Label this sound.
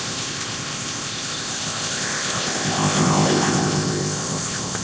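ambient noise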